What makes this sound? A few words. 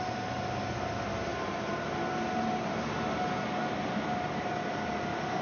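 freight train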